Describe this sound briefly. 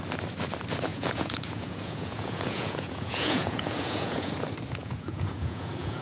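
Rustling and light clicks of a caught smallmouth bass being unhooked and lifted by hand in a kayak.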